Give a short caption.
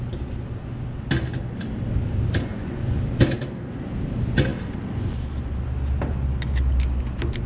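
Oily metal parts of a power steering control valve being handled and set down on a concrete floor: scattered sharp clicks and clinks at irregular spacing, over a steady low hum.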